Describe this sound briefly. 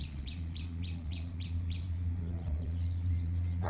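Outdoor ambience: birds chirping.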